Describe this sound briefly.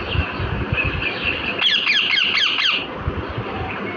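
Rose-ringed parakeet (Indian ringneck) giving three bursts of rapid, shrill squawks, each a quick run of four to six calls.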